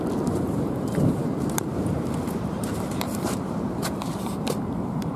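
Steady rumble of street traffic, with a few scattered light clicks.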